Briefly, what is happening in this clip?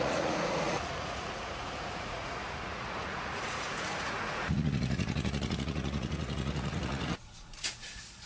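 Outdoor road-work machinery.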